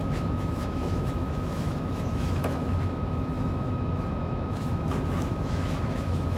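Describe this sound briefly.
Steady rumbling room noise with a constant thin whine running under it. A few light clicks and knocks come through as the stacked plates of a table-tennis training system are handled in and out of their cardboard box.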